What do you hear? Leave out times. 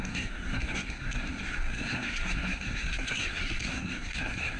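Walking noise from a camera carried on a forest hike: irregular footsteps and rubbing and knocking of the camera against the canvas panel beside it, over a steady hiss of wind on the microphone.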